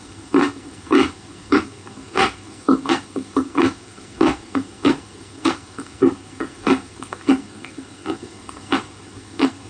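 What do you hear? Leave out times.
A person biting and chewing something hard and crunchy close to the microphone.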